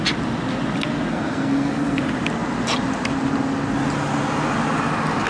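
Steady low hum of a motor vehicle engine running, its pitch wavering slightly, with a few light clicks.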